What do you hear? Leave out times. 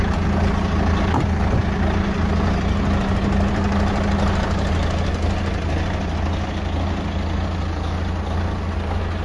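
Mercedes-Benz Actros 1840's V6 diesel engine idling steadily, with a few brief clicks over it.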